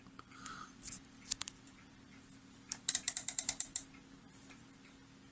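Rotary selector switch on a Voltcraft 2040 oscilloscope clicked through its detent positions: a few separate clicks, then a quick run of about ten clicks about two and a half seconds in.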